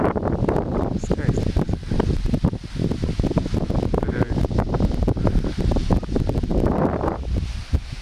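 Wind on the camera microphone: a loud low rumble with crackly rustling and handling noise throughout.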